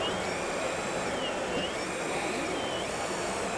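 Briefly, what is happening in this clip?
Hydraulic pump of a scale-model RC Liebherr R 960 excavator whining as the boom and bucket dig, its pitch dipping and rising several times, over a steady noisy background.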